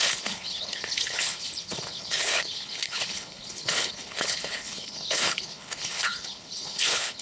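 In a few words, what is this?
hoe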